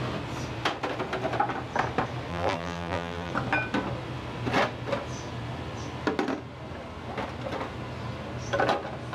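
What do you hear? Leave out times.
Restaurant kitchen at work: a steady low hum, as of a gas burner or exhaust fan, under scattered clanks and knocks of metal cookware and utensils.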